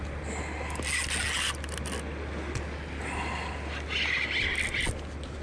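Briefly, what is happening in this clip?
Handling noise.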